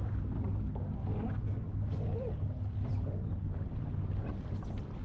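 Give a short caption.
Wind rumbling on the camera microphone while a Laser dinghy sails.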